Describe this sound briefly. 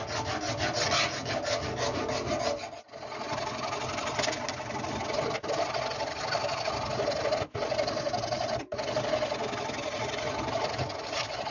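Flat file rasping rapidly back and forth over a cleaver's wooden handle scales, shaping the wood. The strokes are continuous.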